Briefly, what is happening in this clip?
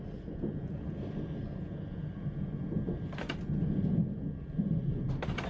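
Class 387 electric train running at speed, heard from inside the carriage: a steady low rumble of wheels on rail.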